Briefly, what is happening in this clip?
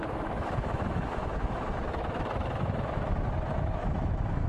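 Go-kart engine running hard, heard from the driver's seat, its note rising and falling as the kart speeds up and slows through the corners, with low rumble from the kart and wind.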